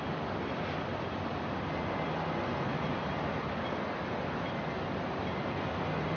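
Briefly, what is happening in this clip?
Steady street traffic: vehicles running along a busy town road, with a low engine hum rising and falling as they pass.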